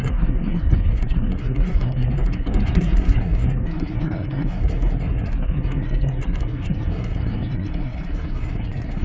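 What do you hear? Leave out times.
Steady low rumble of a car's engine and tyres heard from inside the cabin as it drives slowly along a snow-covered road.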